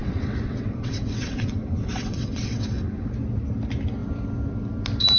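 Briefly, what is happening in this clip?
Plastic ceiling-fan remote pulled out of its wall holder with two sharp clacks, over a low steady hum.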